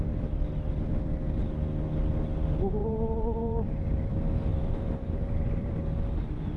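Bajaj Pulsar RS200's single-cylinder 200 cc engine pulling hard in fourth gear at highway speed, its steady drone mixed with heavy wind rushing over the microphone. A brief steady tone sounds for about a second around two and a half seconds in.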